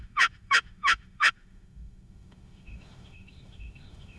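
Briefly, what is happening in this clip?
Handheld turkey call worked in a series of about a dozen sharp hen yelps. The yelps speed up and get louder.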